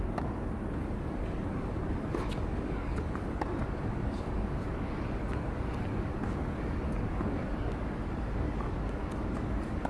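Tennis balls struck by rackets and bouncing on a hard court during a rally, heard as faint sharp pops every second or two over a steady low background rumble.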